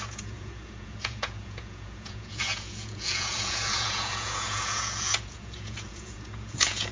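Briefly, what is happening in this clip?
Freshly sharpened kitchen knife slicing through paper.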